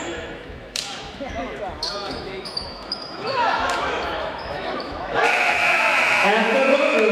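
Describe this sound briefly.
Live basketball in a gymnasium: the ball bouncing on the hardwood floor and sneakers squeaking, over indistinct chatter from spectators, all echoing in the hall.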